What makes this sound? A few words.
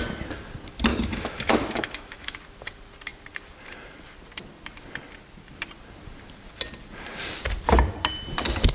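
wire brush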